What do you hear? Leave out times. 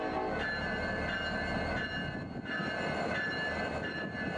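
BNSF SD70ACe diesel-electric locomotive at the head of a coal train, going by close at hand and sounding its multi-tone horn in a long blast.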